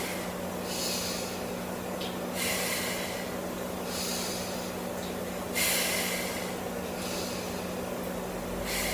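A woman's heavy, rhythmic breathing while she works through dumbbell chest presses, one breath about every one and a half seconds, over a steady low hum.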